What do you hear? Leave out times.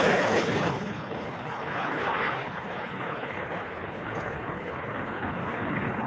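Jet noise from a Panavia Tornado GR4's twin RB199 turbofans as the jet passes at low level.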